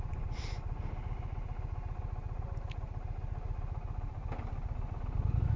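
Indian Challenger's big liquid-cooled V-twin idling with a steady, rapid low pulse at a standstill; it gets louder and fuller about five seconds in.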